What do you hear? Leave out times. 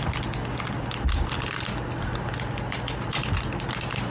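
Foil booster-pack wrapper crinkling and crackling in the hands as someone works to tear it open, giving many small irregular crackles.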